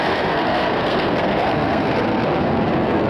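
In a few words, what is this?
jet aircraft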